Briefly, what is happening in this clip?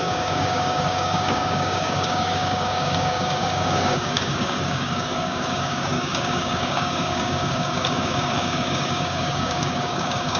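Concrete mixer truck running steadily as it discharges concrete down its chute, with a couple of held whining tones over the engine.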